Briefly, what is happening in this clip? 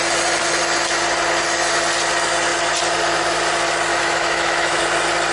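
John Deere 333G compact track loader's diesel engine running steadily while it works a hydraulic tree spade into the ground.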